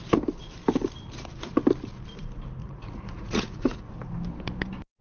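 Tools, boxes and papers being handled and set down by hand: scattered short knocks and clicks at irregular intervals with some rustling. The sound cuts out for a moment near the end.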